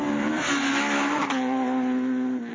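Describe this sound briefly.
Rally car engine held at high revs as the car comes past at speed on a gravel stage.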